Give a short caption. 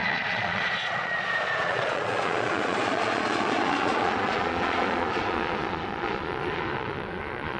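Jet engines of a United Boeing 757-200 at take-off thrust as it rotates and climbs out close by. A high fan whine drops in pitch as the aircraft passes.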